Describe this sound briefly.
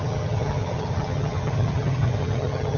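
John Deere 750J-II crawler dozer's diesel engine running steadily while it works.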